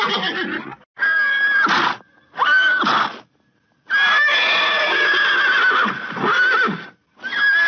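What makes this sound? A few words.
horse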